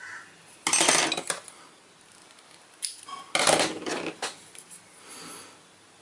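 Tape pulled off its roll in two short rips, about a second in and again near four seconds, with a few light clicks of tools and parts handled on a cutting mat.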